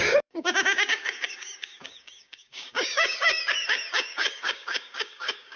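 A short loud downward swoop, then laughter in rapid ha-ha pulses, about five a second, in two runs with a short pause around one and a half seconds in.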